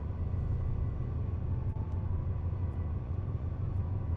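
Small fishing boat's engine running at idle: a steady low drone with no change in pitch.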